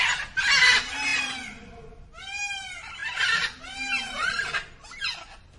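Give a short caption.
Green peafowl calling.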